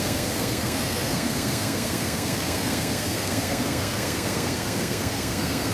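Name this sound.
waterfall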